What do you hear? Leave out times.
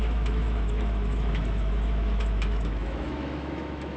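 A Willys flat fender Jeep's four-cylinder engine droning steadily while driving on a mountain trail.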